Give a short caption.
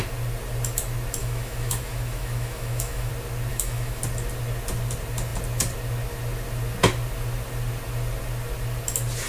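Scattered light clicks and taps.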